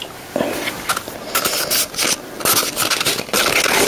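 Paper rustling and scraping as a rolled paper scroll and its ribbon are handled, with the ribbon being slid off. Short scattered scrapes, sparse at first and busier toward the end.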